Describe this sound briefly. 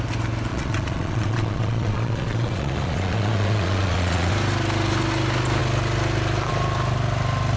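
2006 Arctic Cat 500 ATV's single-cylinder four-stroke engine running as the quad is driven around.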